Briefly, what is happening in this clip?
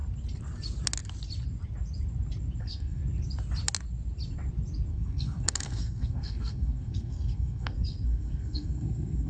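Hands working through a freshwater pearl mussel's flesh and shell to pick out pearls.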